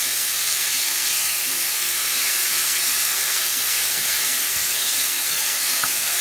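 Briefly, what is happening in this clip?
Diced red onion sizzling in hot oil in a stainless steel frying pan while it is stirred with a spatula: a steady frying hiss.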